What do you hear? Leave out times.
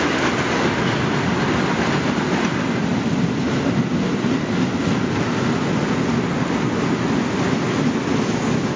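New York City subway train pulling into a station along the platform: steady rumble of wheels and running gear on the rails.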